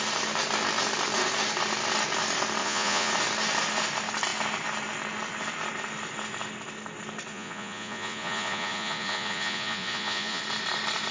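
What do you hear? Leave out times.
A KUKA welding robot's torch arc welding.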